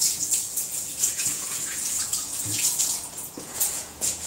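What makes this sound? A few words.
water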